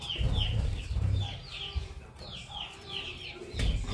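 Small caged birds chirping: a steady run of short, falling chirps, about three a second, with a couple of low rumbles underneath.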